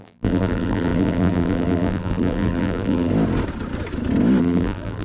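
Dirt bike engine running loud, its pitch rising and falling with the throttle, starting abruptly under half a second in.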